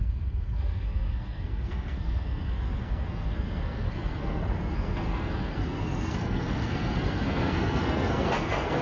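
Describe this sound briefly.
New York City subway R train pulling into the station and braking to a stop, with a heavy rumble of wheels on track.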